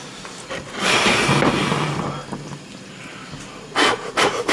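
A soft rustling noise from about a second in, with one sharp click, the loudest sound, at about a second and a half. Near the end comes a quick run of short slurps as instant ramen noodles are sucked up from chopsticks.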